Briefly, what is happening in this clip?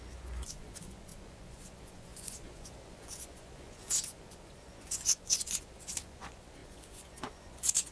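A small knife scraping and paring the skin off a raw potato: faint, irregular short scrapes.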